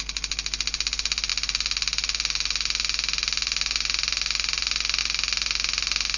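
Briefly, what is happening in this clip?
Homemade motor-driven hand engraving machine, its handpiece hammering a 120-degree carbide graver into 304 stainless steel with rapid, even strikes.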